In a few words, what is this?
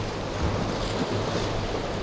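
boat engine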